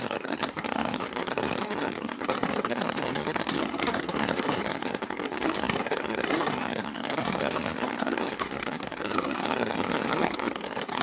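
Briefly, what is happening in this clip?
Daytime fireworks barrage.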